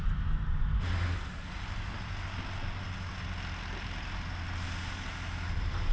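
Diesel engine of the Tatra truck carrying a Bureviy rocket launcher, running with a steady low rumble that changes abruptly about half a second in. A short knock comes near the end.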